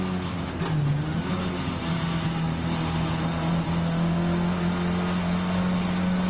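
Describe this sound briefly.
Race car engine heard from inside the cabin, running hard at speed, its pitch dropping and climbing several times as the driver lifts off and gets back on the throttle.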